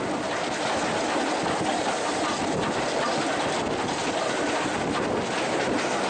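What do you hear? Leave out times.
Steam-hauled train running along the line, the carriage wheels clattering over the rail joints in a steady rumble.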